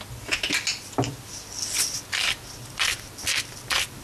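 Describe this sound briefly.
Food preparation on ceramic plates.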